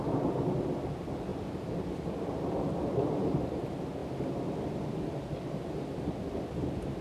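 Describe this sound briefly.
A long peal of rolling thunder.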